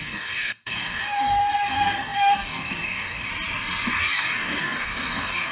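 Steady hiss of steam escaping from a steam locomotive, with a single short whistle note held for about a second near the start.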